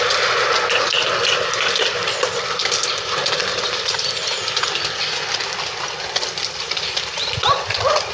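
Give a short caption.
Water drops pattering in irregular light ticks over a soft steady hiss.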